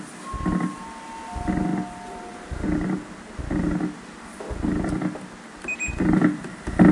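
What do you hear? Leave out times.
EMG loudspeaker sound of myokymic discharges.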